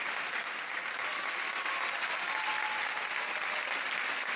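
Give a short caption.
Large audience applauding steadily, many hands clapping without a break.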